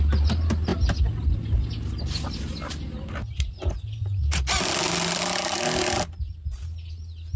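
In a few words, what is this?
power drill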